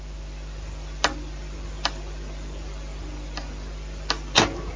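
A few small, sharp clicks from handling at the repair bench, with the loudest one near the end, over a faint steady low hum.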